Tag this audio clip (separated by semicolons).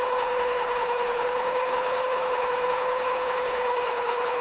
actuator; electric; jack; lift; load; motor; strain; winch